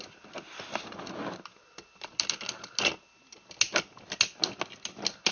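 Hard plastic action figures, a movie Leader-class Megatron being set beside a G1 Hot Rod, clicking and clacking as they are handled and posed: a soft rustle of handling at first, then a run of sharp, irregular clicks in the second half.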